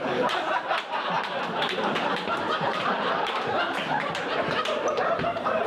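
A large audience laughing loudly, with scattered hand claps.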